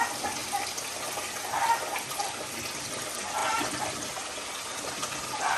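Water being poured into a bamboo tube packed with soaked sticky rice, coming as several short gurgling pours.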